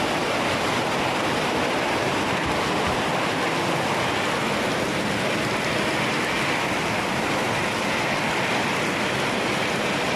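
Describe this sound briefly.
Heavy rain pouring steadily, a continuous even hiss of downpour with no let-up.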